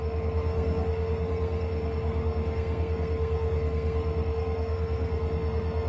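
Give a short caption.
Diesel locomotive engine running, heard close up from its side walkway: a loud, steady throbbing drone with a constant whine above it.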